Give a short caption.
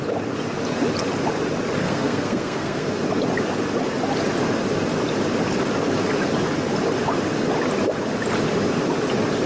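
Steady rushing, gurgling water, dotted with small quick bubbling blips.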